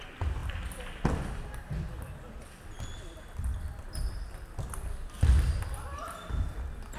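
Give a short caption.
Irregular sharp clicks of table tennis balls bouncing on tables and striking rackets, echoing in a sports hall.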